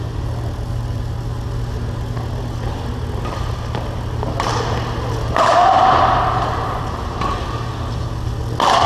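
Badminton doubles rally: rackets hitting the shuttlecock as faint sharp ticks, then two loud sudden sounds with a short ringing tail, about five seconds in and near the end, over a steady low hum.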